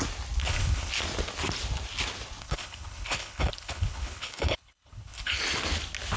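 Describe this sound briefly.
A hiker's footsteps on a trail covered in fallen leaves, irregular crunching steps over a low rumble.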